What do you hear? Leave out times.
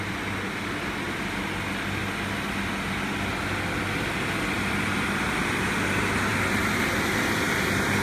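Class 150 Sprinter diesel multiple unit pulling out under power, its underfloor diesel engines running with a steady low hum.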